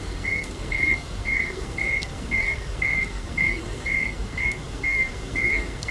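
A cricket chirping steadily, about two short, same-pitched chirps a second, over a faint low rumble.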